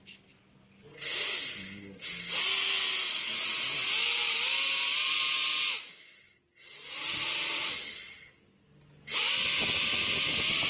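Homemade RC boat's electric ducted fan thruster run up from the radio in several bursts: a loud whirring whine with a rush of air, rising in pitch as each run speeds up, with short pauses between runs.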